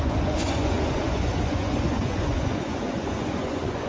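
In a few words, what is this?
street traffic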